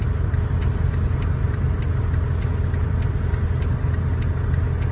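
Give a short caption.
Semi truck's diesel engine idling with a steady low hum.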